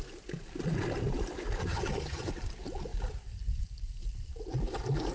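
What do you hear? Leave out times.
Water splashing and gurgling as a giant snakehead strikes a frog lure and thrashes at the surface of shallow, weedy water.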